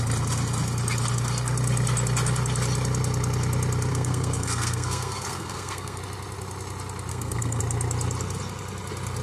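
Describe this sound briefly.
Tractor diesel engine running under load while pulling a tined cultivator, its hum swelling and fading as the tractor moves across the field.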